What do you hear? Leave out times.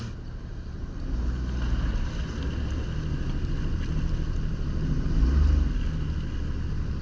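Jet ski engine running at speed amid rushing water and wind.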